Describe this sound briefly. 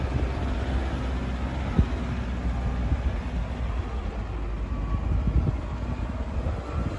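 Four-wheel-drive ute driving slowly up a rough dirt track: a steady low engine hum under the rumble of tyres and body, with a few sharp knocks and rattles.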